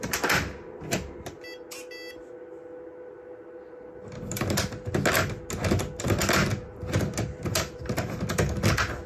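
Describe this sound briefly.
Sharp clicks and clacks of a WELOCK Touch fingerprint smart lock's knob being turned and handled on the door's lock cylinder.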